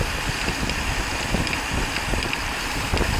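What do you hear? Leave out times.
Wind rushing over the microphone of a camera moving with a pack of racing road bicycles, a steady low rumble with scattered light clicks.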